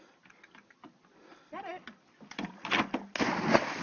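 A chocolate Labrador retriever's claws clicking fast on wooden dock boards as she runs, then a big splash about three and a half seconds in as she leaps into the water.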